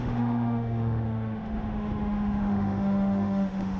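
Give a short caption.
KTM 1290 Super Adventure S's V-twin engine heard from on board, revving up and down through the gears with wind rushing over the microphone.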